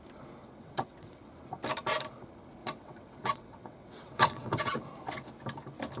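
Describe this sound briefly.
Small metal clicks and rattles of hand tools and screw hardware as a shock absorber is screwed onto the axle mount of an RC crawler kit, the nut held in pliers.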